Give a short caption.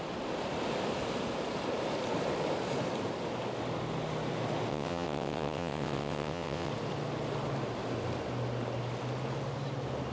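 Ocean waves breaking and surf washing, with wind buffeting the microphone.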